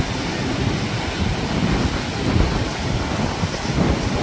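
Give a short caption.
Sea waves breaking and washing around shoreline rocks, with wind buffeting the microphone as a gusty low rumble.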